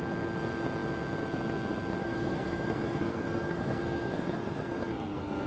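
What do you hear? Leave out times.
Onboard sound of a radio-controlled 3D aerobatic plane in flight: the motor and propeller whine steadily over wind rushing across the microphone.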